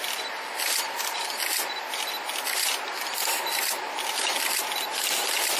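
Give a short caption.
Sharp clicks at irregular intervals, more and more often as time goes on, over a steady rushing sound.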